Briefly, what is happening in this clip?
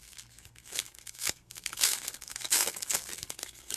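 Foil trading-card pack wrappers crinkling and tearing in a run of irregular rustling bursts as packs are ripped open by hand.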